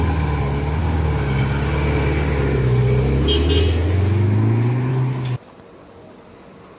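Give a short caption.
A series of Ferrari engine clips cut together. First a 488 GTB's twin-turbo V8 idles with repeated throttle blips.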